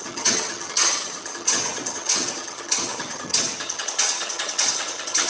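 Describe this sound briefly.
Trumpet played with extended technique.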